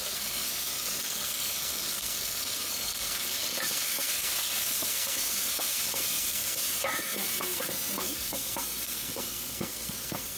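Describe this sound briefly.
Tomatoes, onions and curry powder sizzling in oil in a metal pot, stirred with a wooden spatula.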